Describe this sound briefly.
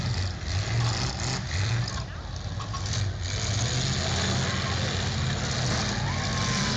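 Demolition derby cars' engines running and revving hard as they manoeuvre and ram each other, their pitch stepping up and down, over crowd voices.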